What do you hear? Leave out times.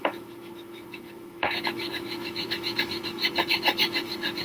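Wax crayon scribbling back and forth on paper, a quick rhythmic scratching of many short strokes.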